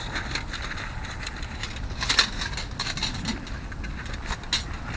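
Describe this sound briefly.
Fabric bag rustling and gear clicking softly as it is handled and unpacked, over a steady low rumble.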